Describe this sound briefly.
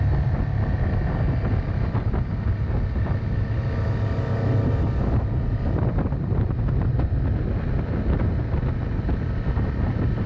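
ATV engine running steadily while riding along a road, with wind rushing over the microphone.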